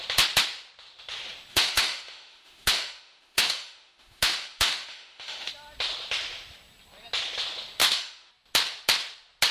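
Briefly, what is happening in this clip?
Semi-automatic pistol fired in quick pairs and short strings of shots.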